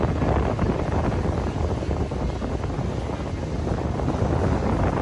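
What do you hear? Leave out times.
Wind buffeting the microphone on the open deck of a moving sightseeing boat, over a steady low rumble of the boat and its wash on the water.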